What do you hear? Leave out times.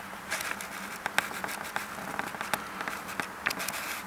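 Handling noise from the camera on its tripod: scattered small clicks and scrapes over a steady low hiss with a faint hum, as the lens focus and framing are adjusted.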